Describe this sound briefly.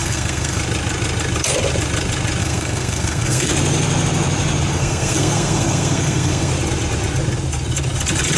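The engine of a 1979 Ford F100 pickup, just revived after sitting abandoned, running at a steady idle.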